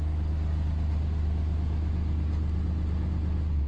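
Free-fall lifeboat's inboard diesel engine idling steadily, heard from inside the enclosed cabin; near the end it is shut down with the stop cable, a brief surge and then the low hum cuts out.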